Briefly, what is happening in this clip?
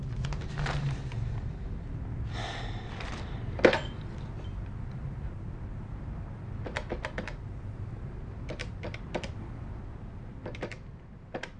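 Push-button desk telephone being handled: a brief rustle.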